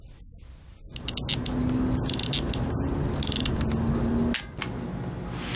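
A camera going off, starting about half a second in: a high rising whine like a flash charging, sharp clicks, two short bursts of rapid clicking, and a last sharp shutter click near the end, over a low steady hum.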